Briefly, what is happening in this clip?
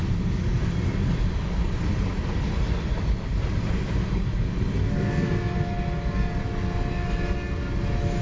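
Freight cars of a grain train rolling past at speed: a loud, steady rumble of steel wheels on rail with clickety-clack.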